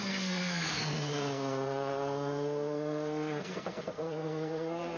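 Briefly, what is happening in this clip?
Rally car engine at full throttle coming in and passing close.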